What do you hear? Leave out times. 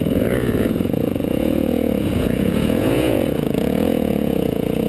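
Dirt bike engine under racing throttle, heard from the rider's helmet.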